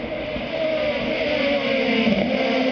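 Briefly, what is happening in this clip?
Race car engine working hard up a hillclimb, its pitch rising and falling again and again through acceleration, gear changes and braking for the bends.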